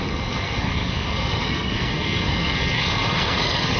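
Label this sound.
jet airliner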